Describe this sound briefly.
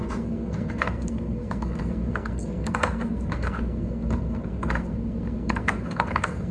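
Hard plastic lids and pegs of a dog treat puzzle clicking and clattering irregularly as a Scottish terrier noses at them.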